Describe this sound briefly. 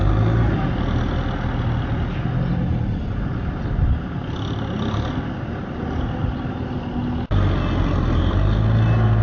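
Small farm tractor's diesel engine running steadily under load as it works a flooded paddy field.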